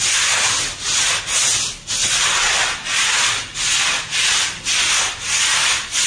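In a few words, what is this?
scrub brush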